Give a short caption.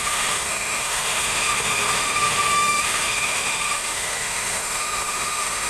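Bench-mounted circular saw running with a steady whine while a teak board is fed along its blade.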